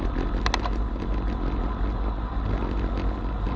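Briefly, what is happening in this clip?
Wind buffeting a bike-mounted action camera's microphone at around 35–43 km/h, a steady low rumble with road and tyre noise under it, and a few faint clicks.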